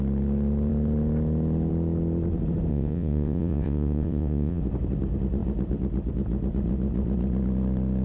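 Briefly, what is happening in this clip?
Sport motorcycle engine, heard on board.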